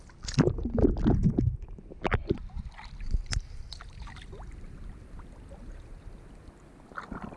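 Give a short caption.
Water splashing and sloshing right at a camera held at the surface, from a person swimming through a canal.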